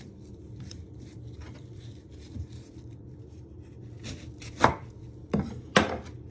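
Kitchen knife chopping the ends off a shallot on a wooden chopping board: a sharp knock of the blade against the board near the start, then three more about four and a half to five and a half seconds in.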